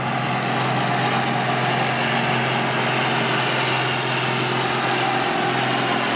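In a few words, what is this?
tractor engine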